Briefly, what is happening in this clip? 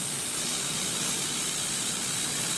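Handheld fiber laser welding gun firing along a seam in metal plate.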